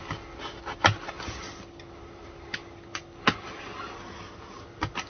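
Snap-off utility knife slitting the packing tape on a small cardboard box: faint scraping of the blade with a few sharp clicks and knocks from handling the box, the loudest about a second in.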